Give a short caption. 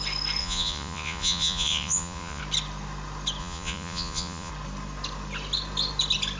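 Bull-headed shrike calling: a long run of short, high chirps and twitters in irregular bursts.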